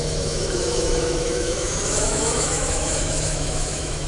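Arrows F-15 model jet's twin 64 mm electric ducted fans whining in flight. The high whine swells about halfway through and eases near the end.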